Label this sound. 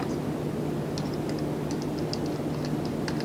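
screwdriver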